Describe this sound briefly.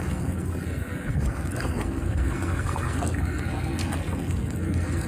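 Shallow seawater sloshing and trickling with small splashes as a gloved hand works in the water, over a steady low hum.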